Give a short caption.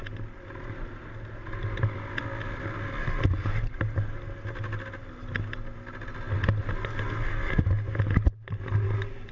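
Yamaha DT175 two-stroke single-cylinder engine running under way, its revs rising and falling.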